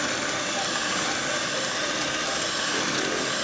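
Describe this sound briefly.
Electric hand mixer running steadily, its two wire beaters whipping a thick cream mixture in a stainless steel bowl.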